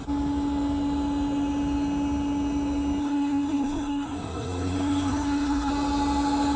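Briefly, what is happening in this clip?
Electric air pump inflating an inflatable kayak, running with a steady hum.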